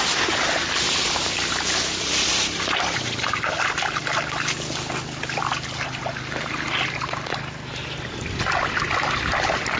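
Hands and feet splashing and squelching in shallow muddy water, with a denser run of wet sucking steps through mud near the end.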